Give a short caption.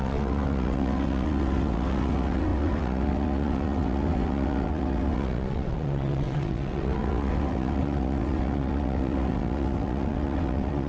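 Polaris RZR 1000 side-by-side's engine running at high, steady revs under throttle.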